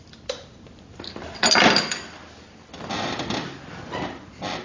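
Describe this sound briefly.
A bottle opener prying the crown cap off a glass beer bottle.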